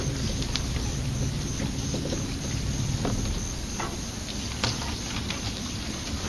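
Steady low rumble with scattered light ticks and rustles, as a small boat moves slowly through tall marsh grass and the stems brush along its hull.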